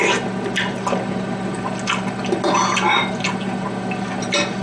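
Metal spoon clicking and scraping against a ceramic bowl in a scattered series of short clicks, with soft eating sounds, over a faint steady hum.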